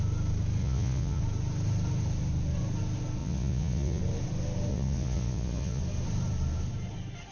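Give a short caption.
Motorboat running at speed.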